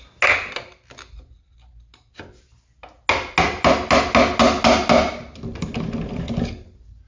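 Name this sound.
hammer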